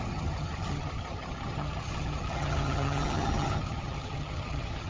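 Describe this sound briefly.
Diesel engine of a loaded tipper truck running under load and pulling over dirt. It rises and falls back several times as the driver opens and eases the throttle.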